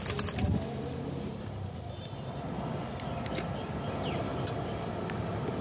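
Bamboo sticks of a bird trap clicking and tapping as its trigger is prodded with a stick: a few sharp clicks over a steady outdoor background, with soft thumps near the start.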